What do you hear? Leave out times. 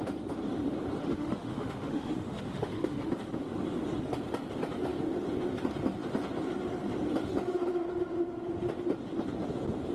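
Steam-hauled train running at speed, heard from an open carriage window behind BR 9F 2-10-0 steam locomotive No. 92214: a steady rumble and clatter of the carriage wheels on the rails mixed with the working locomotive's exhaust.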